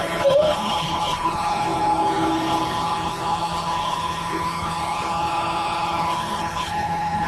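Corded electric hair clippers buzzing steadily as they cut a man's short hair close to the scalp.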